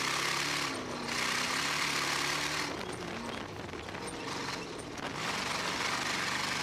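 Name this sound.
race car engine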